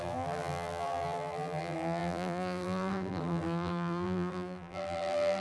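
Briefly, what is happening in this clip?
Rally car engines revving hard through a tight tarmac corner, the pitch climbing and dropping with throttle and gear changes, with tyres squealing; several cars follow one another.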